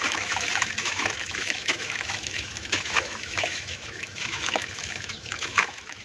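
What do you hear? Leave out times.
Hands crumbling chunks of gritty red dirt into a basin of water, the grit pattering and splashing into the water with many small crackles.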